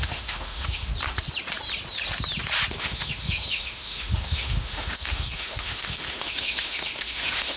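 Chickens calling: many short, high, falling chirps repeat quickly, with a brief run of higher chirps in the middle, over a low rumble and a few sharp knocks.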